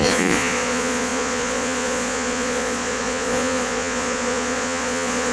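Honeybee swarm buzzing steadily as it crowds into a new hive, with a brief louder buzz falling in pitch just after the start.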